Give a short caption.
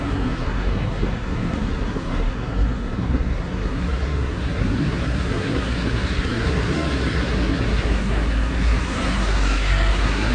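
City street traffic ambience: cars and buses running past on rain-wet roads, a steady mix of engine rumble and tyre noise.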